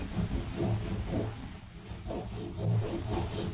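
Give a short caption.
Yellow oil pastel scribbling on drawing paper over a wooden board: quick, irregular back-and-forth rubbing strokes as a sun ray is coloured in.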